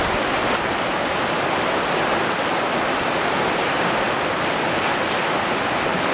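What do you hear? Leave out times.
Muddy river rushing over boulders through shallow rapids: a steady, unbroken rush of water.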